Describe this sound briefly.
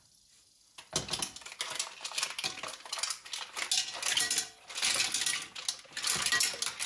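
Raw mussels in their shells tipped from a bowl into a metal frying pan.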